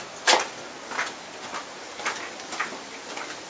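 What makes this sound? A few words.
footsteps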